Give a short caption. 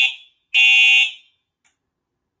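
Simplex SmartSync Truealert horn strobe (4906-9127) sounding the temporal code 3 fire alarm signal after the manual pull station is pulled.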